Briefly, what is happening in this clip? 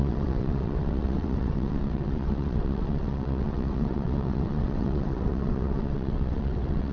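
Steady drone of road, tyre and wind noise with the V8 engine underneath, heard inside the cabin of a 2018 Ford Mustang GT cruising at highway speed on a wet interstate.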